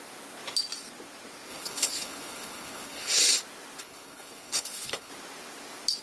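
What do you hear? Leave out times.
Mora Bushcraft carbon-steel knife blade drawn across a Fallkniven DC4 sharpening stone in slicing strokes, honing a dulled edge.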